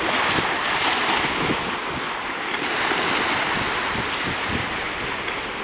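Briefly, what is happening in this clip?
Small Mediterranean waves breaking and washing up a sandy shore.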